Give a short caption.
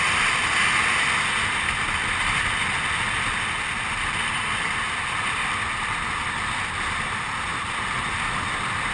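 Steady rush of wind over the microphone and the rumble of longboard wheels rolling fast on asphalt during a downhill run.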